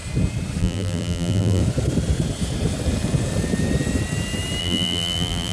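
MSH Protos radio-controlled helicopter hovering low over the ground. Its high whine rises slowly in pitch over a low, uneven rumble.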